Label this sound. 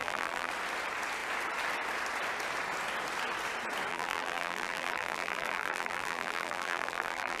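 audience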